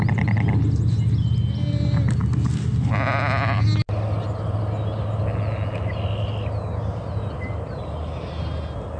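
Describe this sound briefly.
Sheep bleating, ewes with newborn lambs.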